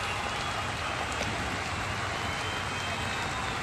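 Steady, even background hiss with no distinct sound events.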